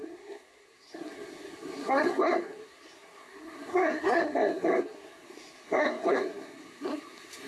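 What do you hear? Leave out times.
Caucasian shepherd dog barking in short runs of several barks with pauses between them.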